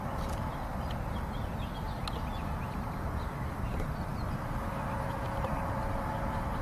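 Lakeside outdoor ambience: a steady low rumble, with faint high bird chirps now and then.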